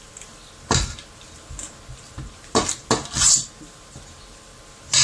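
A spatula knocking and scraping against a stainless steel mixing bowl of fish paste: about four brief clatters, the loudest near the end.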